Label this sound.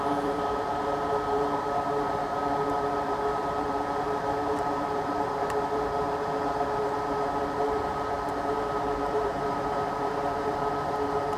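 fan motor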